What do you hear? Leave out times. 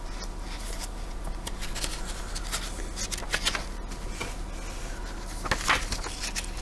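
Pages of a digest-size paper magazine being leafed through and handled: soft paper rustles with scattered sharp page snaps and ticks.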